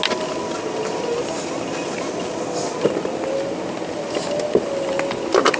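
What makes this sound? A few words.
hand tools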